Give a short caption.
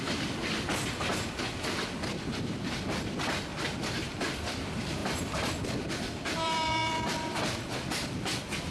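Meter-gauge passenger train running, heard from an open coach window: a steady rumble with wheels clattering over rail joints.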